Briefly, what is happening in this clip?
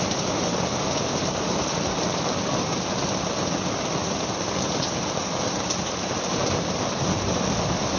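Steady heavy rain falling on wooden picnic tables and wet ground, an even, unbroken hiss.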